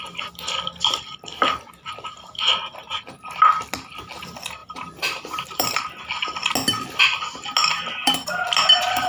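Metal fork and spoon clinking and scraping against a ceramic soup bowl while eating, in irregular sharp clinks, a few of them louder than the rest.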